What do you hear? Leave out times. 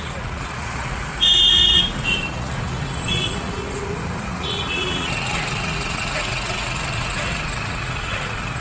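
Street traffic rumbling steadily.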